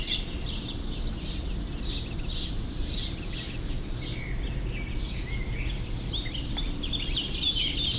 Vions, France - An hour in Vions village with sparrows, during a long summer evening
We are in a small village of Savoy, France. A bucolic garden focus everything beautiful and pleasant you can think about evoking a warm summer evening. After a tiring very hot day, crushed by weariness, come with us, rest on the terrace under the linden tree. Gradually a delicate freshness returns. You will be cradled by the sparrows, and progressively arrives the summer months nightlife : frogs and locusts.
Au sein de ce petit village, un écart bucolique comporte tout ce qu'il peut exister de beau et d'agréable en une belle soirée chaude d'été. Après une journée harassante de chaleur et écrasé par la fatigue, venez vous reposer sur la terrasse, sous le tilleul, avec peu à peu une sensible fraicheur qui revient. Vous serez bercés par les piaillements des moineaux, qui graduellement s'éteignent en vue de laisser la place à la vie nocturne des mois estivaux : les grenouilles et les criquets.
June 2017